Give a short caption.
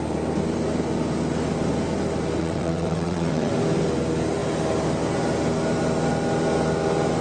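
Light aircraft's piston engine and propeller heard from inside the cockpit at takeoff power.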